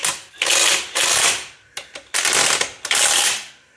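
Cordless impact wrench hammering on a bolt in several short bursts, each about half a second long, working the bolt loose from the engine.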